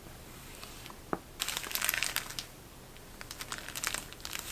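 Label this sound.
packaging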